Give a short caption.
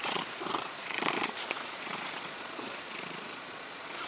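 Domestic cat purring.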